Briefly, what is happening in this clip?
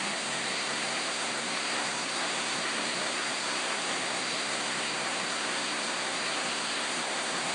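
Steady rushing of a waterfall and the shallow rocky stream below it, water pouring and splashing over boulders.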